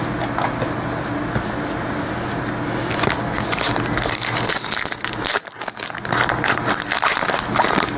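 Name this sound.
card pack wrapper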